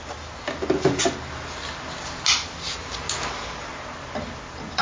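A few scattered clicks and light knocks from shock parts and tools being handled on the workbench, with one sharp click about two and a half seconds in.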